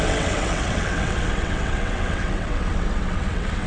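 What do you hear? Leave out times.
Forklift working at the side of a truck trailer.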